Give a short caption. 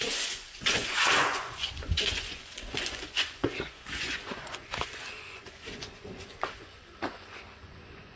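Footsteps and knocks as a door is opened and someone walks out.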